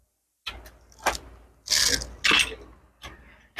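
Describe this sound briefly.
Hands working on a laser printer's power supply circuit board and the parts around it: a string of irregular clicks, knocks and rattles of plastic and metal.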